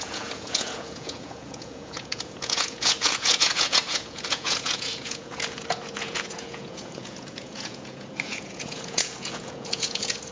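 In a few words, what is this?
garlic peeling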